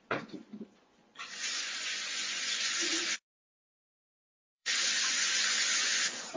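Kitchen tap running: a steady rush of water in two spells, each about two seconds long, with a silent gap between them. A few light knocks come just before the water.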